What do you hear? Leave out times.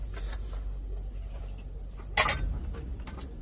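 A spoon and fork scraping and clinking against a dinner plate, with chewing between the strokes. Scattered sharp clinks.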